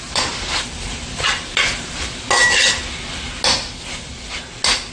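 Metal spoon scraping and clinking against the side of an aluminium caldero as crumbled chorizo is stirred and broken up, in irregular knocks about seven times, over a faint sizzle of the meat frying in oil.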